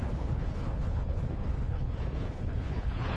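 Wind rushing over the microphone of a camera riding downhill fast, a steady heavy rumble with hiss. Just before the end comes a short, louder hissing swell, like an edge scraping the snow.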